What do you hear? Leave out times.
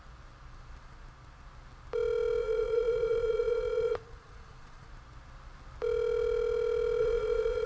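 A phone number being dialled, a quick run of short keypad tones.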